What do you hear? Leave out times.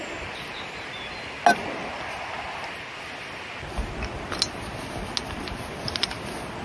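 A few sharp knocks and clicks.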